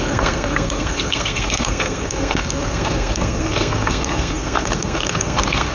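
A knife and fingers cutting and prying apart a cooked king crab's shell and body: scattered small clicks, snaps and crackles of shell, with soft wet tearing between them.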